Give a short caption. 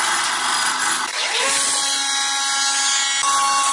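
Bandsaw cutting a curve through a thick wooden board: the blade hisses through the wood over the saw's running.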